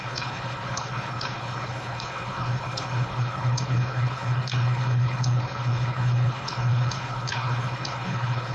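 Computer mouse clicking now and then, about a dozen short, uneven clicks, over a faint low steady hum.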